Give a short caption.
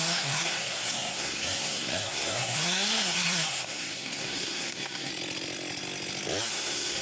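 Stihl MS 462 two-stroke chainsaw running at high revs while cutting through a walnut trunk. Its pitch drops and climbs back several times as the chain works through the wood.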